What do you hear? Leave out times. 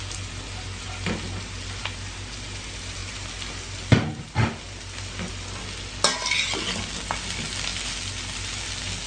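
Vegetables sizzling in hot oil in a stainless steel wok as they are stir-fried with a metal spatula. A few sharp knocks and scrapes of metal on the pan break the sizzle.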